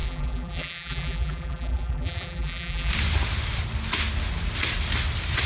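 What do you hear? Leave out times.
Machete blade chopping through tall grass.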